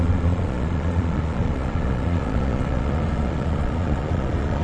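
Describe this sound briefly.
Heavy mining machinery at work, a Komatsu PC4000 excavator loading an XCMG haul truck.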